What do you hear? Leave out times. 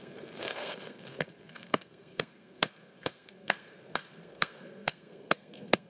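Rustling and handling of a camping hammock and its cords, with scattered clicks.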